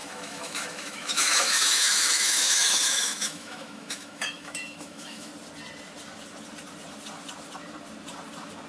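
Hot water poured from a steel vessel into flour in a steel bowl, a loud hissing pour lasting about two seconds. It is followed by a couple of metal clinks and soft stirring of the wet flour.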